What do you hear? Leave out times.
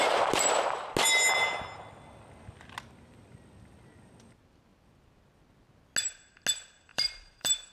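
Glock 17 9mm pistol fired in a rapid string of about ten shots, with each hit ringing the 6-inch steel swinger plates. After a pause, another quick string of about nine hits follows, heard close to the plates, each one a sharp clang that rings out.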